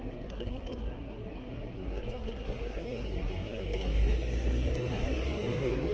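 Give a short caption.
Steady wind and road rumble on the microphone of a camera riding on a moving bicycle, with city traffic engines passing close by.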